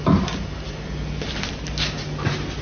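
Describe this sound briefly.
Handling noise: a blanket's fabric rustling in several soft swishes as a hand strokes a cat lying on it.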